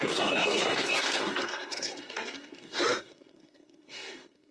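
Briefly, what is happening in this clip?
A few sharp knocks or cracks.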